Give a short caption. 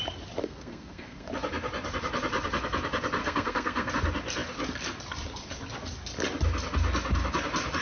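A dog panting steadily, with a few soft thumps now and then.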